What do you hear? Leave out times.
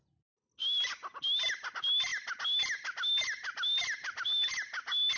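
Grey francolin calling.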